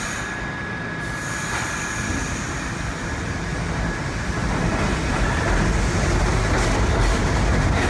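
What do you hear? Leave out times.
New York City subway D train of R68 cars pulling out of the station and picking up speed.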